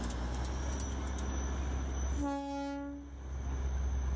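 Darjeeling Himalayan Railway diesel locomotive running past with a steady low rumble, sounding one short horn blast about two and a half seconds in.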